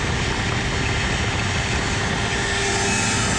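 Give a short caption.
Phantom X1 ultralight's engine and propeller running steadily in cruise flight, heard from the open cockpit, with a slight change in tone a few times.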